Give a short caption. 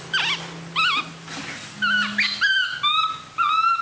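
Baby macaque whimpering softly.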